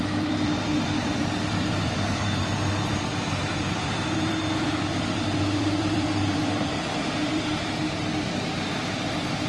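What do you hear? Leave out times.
Viper Fang 18C corded walk-behind floor scrubber running steadily as it scrubs and squeegees wet concrete: a steady hum with a faint high whine.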